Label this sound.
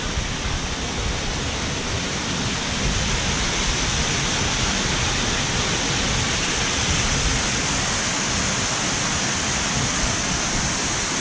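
waterfall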